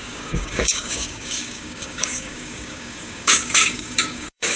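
Venetian blind slats clicking and rattling as a hand pushes them apart: a few separate sharp clicks, the loudest about half a second in and two close together about three seconds in.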